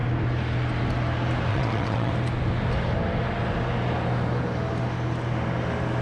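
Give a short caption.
A steady, unchanging engine drone.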